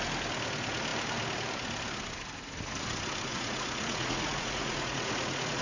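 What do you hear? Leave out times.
Land Rover Series 3's carburetted petrol engine running.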